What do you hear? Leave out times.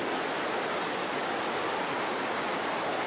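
River whitewater rapids rushing in a loud, steady wash of churning water.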